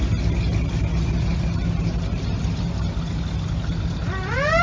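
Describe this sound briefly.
Classic cars rolling slowly past with a low engine rumble.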